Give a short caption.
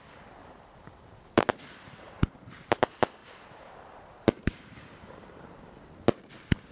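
Consumer aerial fireworks going off.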